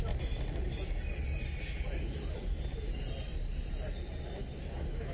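Steel wheels of a KiHa 30/KiHa 37 diesel railcar pair squealing as the train rolls slowly to a stop, heard from inside the car. There are long high-pitched squeals over a steady low rumble of wheels and running gear.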